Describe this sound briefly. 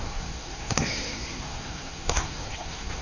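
Computer mouse button clicking.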